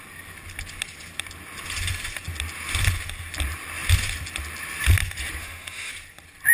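Wind rushing over a helmet-mounted camera's microphone, with low thumps and rattles as a bike rolls fast over stone paving and steps. There is a sharp knock about five seconds in and a short squeak near the end.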